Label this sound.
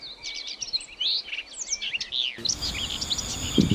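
insects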